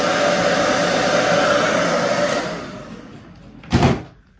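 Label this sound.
hair dryer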